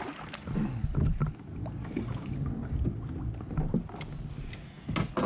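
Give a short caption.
Irregular knocks and handling noises in a plastic fishing kayak.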